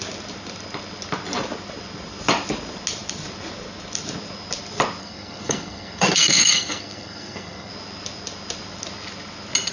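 Kitchen knife knocking on a plastic chopping board while cutting cooked turkey into chunks: a few separate knocks, with a louder clatter about two-thirds of the way through.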